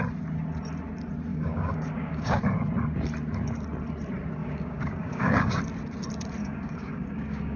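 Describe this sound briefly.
A golden retriever and a Groenendael (black Belgian Shepherd) play-fighting in snow, with a few short dog vocal sounds.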